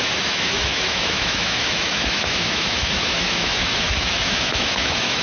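Rushing water of a waterfall: a steady, even hiss, with a few faint clicks near the middle and the end.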